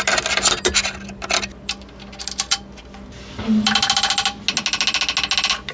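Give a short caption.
Sharp knocks and clicks of metal parts being handled.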